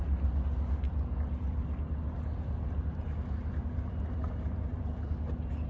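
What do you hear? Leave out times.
Steady wind rumbling on the microphone, a deep, fluttering buffeting with no clear individual events.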